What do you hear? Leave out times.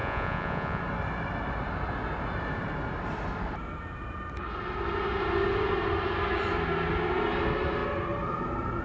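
Emergency vehicle sirens on an alarm run, in several cut-together takes. First a dense mix of siren tones.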